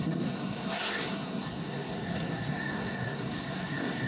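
Steam locomotive letting off a short hiss of steam about a second in, over a low background hum and a thin steady high tone.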